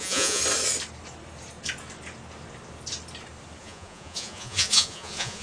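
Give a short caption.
Eating at the table.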